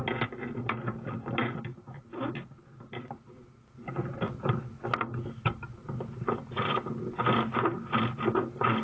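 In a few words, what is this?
chain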